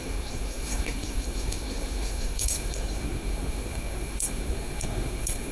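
A handful of sharp, irregular metal clicks from a Swiss+Tech 16-in-1 multi-tool being handled, its small spring-loaded scissors and folding parts snapping.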